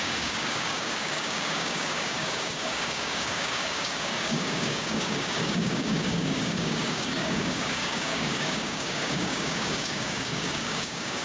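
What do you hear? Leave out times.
Heavy thunderstorm downpour from a tropical storm, rain hissing steadily on the screen enclosure and foliage.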